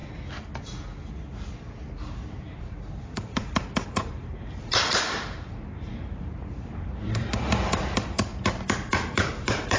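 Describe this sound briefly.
Farrier's driving hammer striking horseshoe nails into a horse's hoof through the shoe.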